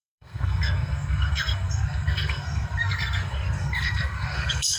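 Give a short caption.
A pair of small caged parrots chattering with rapid short squawks and chirps while mating on a perch, over a steady low hum.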